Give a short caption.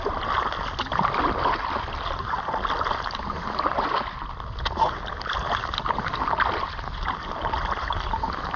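Lake water lapping, gurgling and splashing against a moving kayak's hull as it is paddled across light chop, with short splashes scattered throughout.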